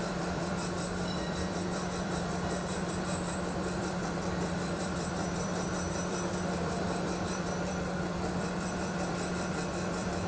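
Cylindrical (OD) grinder running, its wheel grinding a spinning steel shaft under flood coolant as the table traverses across the part: a steady low hum with an even hiss over it. It is a light finishing cut taking off about four thousandths a side, with the stock coming off at the wheel's right-hand corner.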